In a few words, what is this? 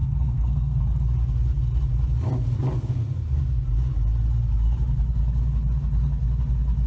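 car engine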